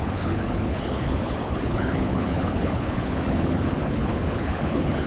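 Steady rush of ocean surf breaking along the shore.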